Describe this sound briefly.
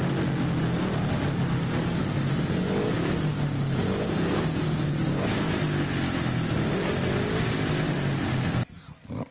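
Speedway bikes' single-cylinder methanol engines running, their pitch rising and falling as the throttles are blipped.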